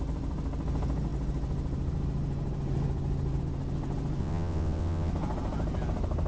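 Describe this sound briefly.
Helicopter in flight: engine and rotor making a loud, steady drone with a strong low hum.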